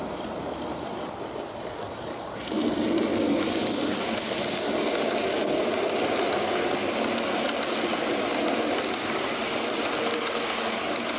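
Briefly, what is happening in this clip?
Model trains running on the layout's track: a steady rushing rumble of metal wheels on the rails and the locomotive's motor.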